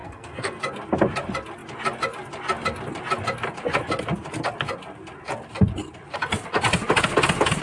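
Fishing boat's diesel engine running with a rapid, even clatter of knocks, growing louder over the last couple of seconds.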